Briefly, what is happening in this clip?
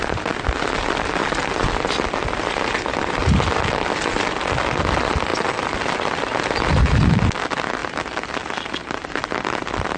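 Heavy rain falling on a muddy pond and its earth bank, a steady hiss, with a few dull low thumps now and then.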